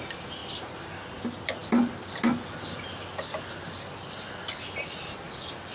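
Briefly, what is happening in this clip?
Steel pipe wrench clinking and knocking against a hydraulic cylinder's end cap as it is repositioned and turned to unscrew the tight cap.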